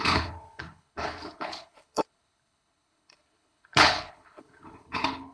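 Knocks and clatter from parts being handled on a workbench: a quick run of knocks in the first two seconds, a louder knock about four seconds in, and a few more near the end.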